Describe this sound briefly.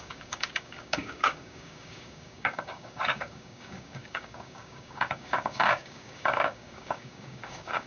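Scattered light clicks and knocks of parts being handled inside a speaker cabinet.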